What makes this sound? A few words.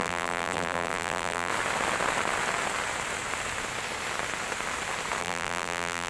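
rain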